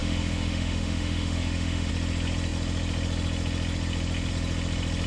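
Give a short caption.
Mini excavator engine running steadily to test a newly fitted one-wire alternator.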